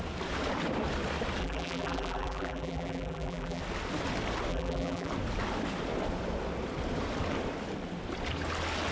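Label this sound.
ocean waves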